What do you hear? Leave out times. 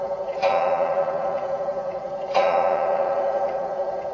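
Franz Hermle & Sons two-train pendulum wall clock striking nine o'clock on its coil gong.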